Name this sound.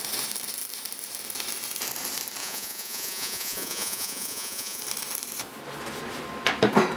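power drill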